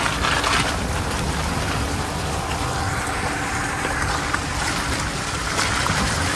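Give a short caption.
Off-road Jeep engine running at low speed under a steady wash of rain and water noise from the wet, muddy trail.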